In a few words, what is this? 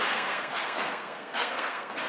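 wind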